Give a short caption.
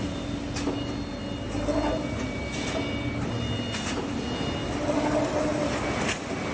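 Full-auto multi-tube bending machine for serpentine heat exchangers running.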